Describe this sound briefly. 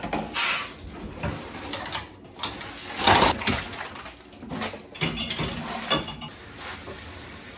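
Dishes being loaded into a dishwasher: plates, bowls and glasses clinking and knocking against each other and the wire racks in a series of separate clatters.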